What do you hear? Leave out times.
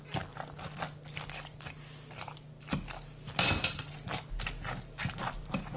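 Potato masher pressing down through thick spinach artichoke dip in a glass bowl.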